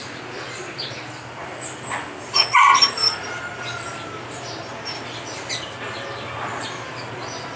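A dog barks once, a short sharp bark about two and a half seconds in, over a low steady hum and faint scattered chirps.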